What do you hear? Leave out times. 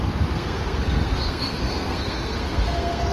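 Small birds chirping with short, high calls over a steady low background rumble.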